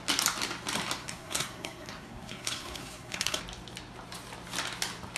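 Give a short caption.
Plastic inner bag of cake mix crinkling and rustling as the powder is poured and shaken out into a stainless steel mixing bowl, with many light taps and clicks.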